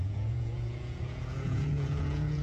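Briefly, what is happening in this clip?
Off-road 4x4 race jeep's engine under hard throttle on rough dirt.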